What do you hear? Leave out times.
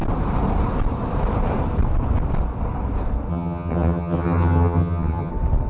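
Steady, loud roar with an uneven, gusting low rumble: wind buffeting the camera microphone.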